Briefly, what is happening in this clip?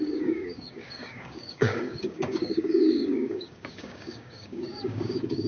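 Domestic pigeons in a loft.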